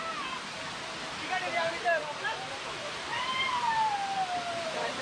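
Shallow rocky stream running steadily over stones, with voices calling over the water; about three and a half seconds in, one long call falls in pitch.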